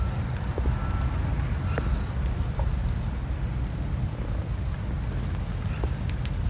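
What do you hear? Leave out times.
A feeding flock of waxwings giving many high, thin trilling calls that overlap without pause.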